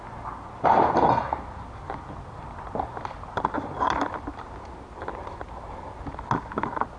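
Scattered sharp pops of paintball fire: a short quick cluster about a second in, single pops around four and seven seconds, and the loudest, sharpest pop about six and a half seconds in.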